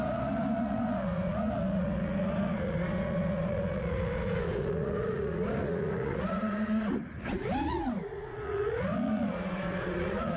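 A 5-inch FPV quadcopter's brushless motors (T-Motor F40 Pro III, 2400 KV) spinning three-blade props, heard from a camera on board. The buzzing whine rises and falls in pitch with the throttle, over a rush of air. About seven and a half seconds in it drops away briefly, then swoops up and back down.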